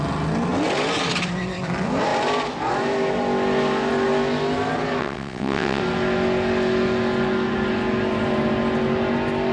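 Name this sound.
race car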